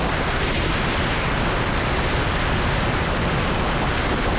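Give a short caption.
Robinson R44 helicopter in flight, heard from inside the cockpit: a steady noise of engine and rotors.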